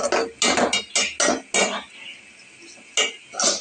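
A spoon scraping and clinking against a steel pot in quick strokes while stirring moong dal roasting in oil. The strokes pause about two seconds in and start again near the end.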